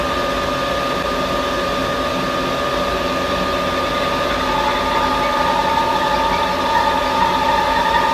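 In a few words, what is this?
CNC mill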